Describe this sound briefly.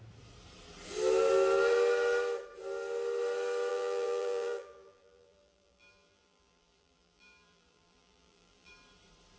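Shay geared steam locomotive sounding two blasts of its chime steam whistle.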